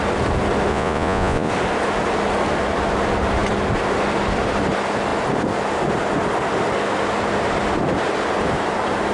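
Wind blowing across the camcorder microphone, with gusty low rumble over a steady outdoor background noise.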